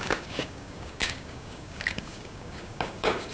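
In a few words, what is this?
marker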